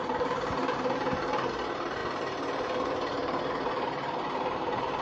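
Electric scroll saw running steadily, its reciprocating blade cutting through a thin wooden board.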